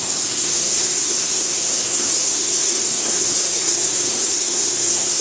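Steady hissing from a street-food frying station: gas burners and hot oil frying on flat iron griddles, with a low steady hum underneath.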